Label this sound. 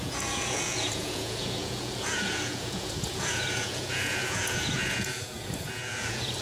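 bird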